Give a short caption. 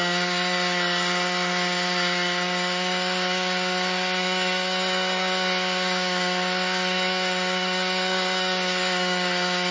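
Stihl 880 two-stroke chainsaw with a 50-inch bar running at full throttle while cutting through a large log.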